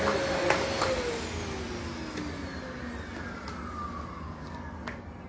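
Canister vacuum cleaner's motor whining steadily, then a click about half a second in and the motor winding down after being switched off, its whine falling steadily in pitch and fading.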